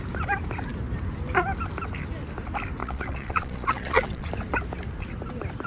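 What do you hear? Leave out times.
A group of ducks calling close by: many short quacks and chattering calls, in quick clusters throughout, over a low steady rumble.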